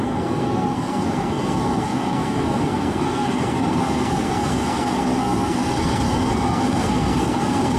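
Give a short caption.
Four-cylinder diesel engine of a riding rotary paddy tiller running steadily under load as it tills a flooded rice field, growing gradually louder.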